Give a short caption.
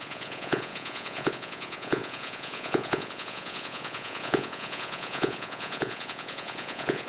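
Miniature hit-and-miss engine (David Kerzel design, 3/4-inch bore, short stroke) catching and running.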